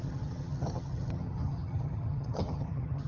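Riding noise from a Begode Monster Pro electric unicycle with a 24-inch tyre rolling over a paved slab path: a low, steady rumble with a few faint clicks.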